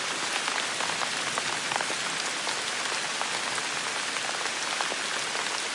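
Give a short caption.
Steady rain falling, with many single drops ticking through the even hiss.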